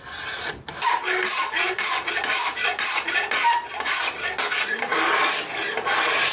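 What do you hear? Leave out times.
Hand file scraping across a steel knife blade in repeated strokes, cutting the blade's bevel.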